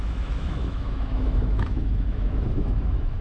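Loud, steady low rumble of engine and road noise inside a vehicle's cabin while driving over a rough, broken road, with a single sharp click or knock about two seconds in.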